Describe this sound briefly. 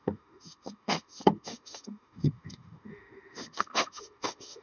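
Scattered small clicks and taps from working on a plastic paint dropper bottle, its clogged nozzle being cleared with a paper clip.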